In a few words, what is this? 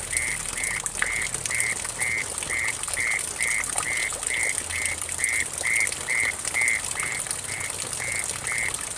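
mole cricket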